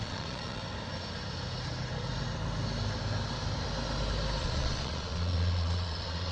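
Semi truck's diesel engine running low and steady as the tractor-trailer pulls slowly with a loaded lowboy trailer. The engine swells a little about five and a half seconds in.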